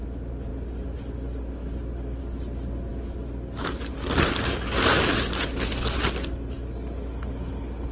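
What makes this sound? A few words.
plastic bag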